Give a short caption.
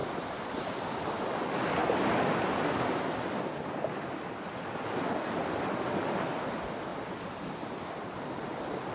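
Ocean surf: waves breaking and washing back.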